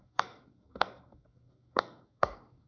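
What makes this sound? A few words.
pop-it toy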